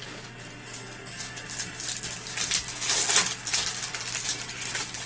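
Plastic wrapper of a trading-card cello pack crinkling and tearing open, with the cards sliding out; the rustling is loudest about two and a half to three and a half seconds in. A steady low electrical hum runs underneath.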